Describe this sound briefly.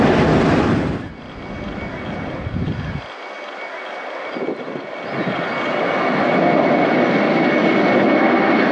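Jet airliner engine noise. First a Boeing 787-9 on landing approach.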